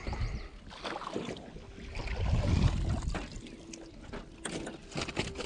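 Water splashing and knocks against the boat as a hooked largemouth bass is fought and brought aboard, with a loud low rumble about two seconds in and a faint steady hum coming and going.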